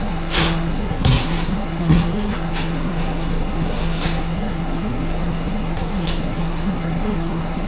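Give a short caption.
A handful of short knocks and clicks as foam boards and a caulking gun are handled and set down, with a few lighter ticks later. Under them runs a steady low mechanical hum.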